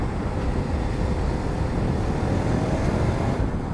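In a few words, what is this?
motorcycle engine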